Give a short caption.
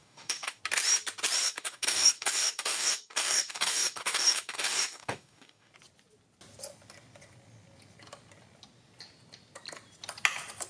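Cordless drill backing out the ignition coil pack bolts on an LS3's valve cover.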